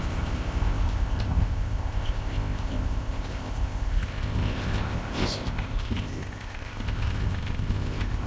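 Off-road jeep driving over a rough track, its engine running with a low steady rumble, and a few knocks and rattles about five and a half seconds in and again near the end.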